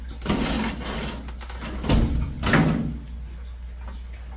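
Rummaging: objects being handled and moved, with a few knocks and clatters. The loudest come around two to two and a half seconds in, followed by quieter handling.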